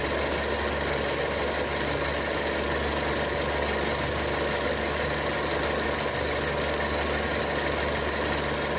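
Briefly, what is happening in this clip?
Luch-2 8mm film projector running steadily, its motor and film transport making an even mechanical clatter.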